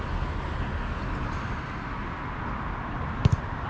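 Steady outdoor rumble on the microphone, with a football being struck: two sharp thuds close together about three and a half seconds in, and another at the very end as the ball reaches the goalkeeper.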